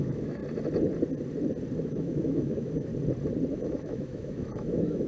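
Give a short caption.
Muffled, uneven rumble of wind and small waves around a drifting plastic fishing kayak on choppy water.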